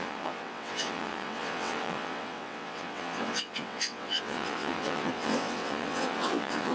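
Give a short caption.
Handling noise from fitting a watermaker control panel: irregular clicks, knocks and rustles as plastic tubing and the plastic panel are worked into place by hand, over a steady background hum.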